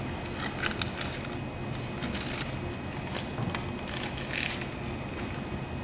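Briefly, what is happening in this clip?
A hushed room with scattered faint clicks and rustles over a low steady hum.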